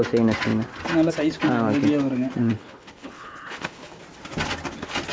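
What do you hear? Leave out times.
Domestic pigeons cooing.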